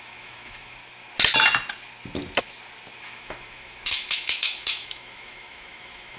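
Sharp snips and clicks of hand tools cutting the plug end off a computer power cord and starting to strip it: one loud snap about a second in, a few softer clicks, then a quick run of five sharp clicks a little past three and a half seconds in.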